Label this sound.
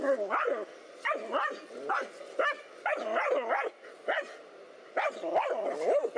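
dog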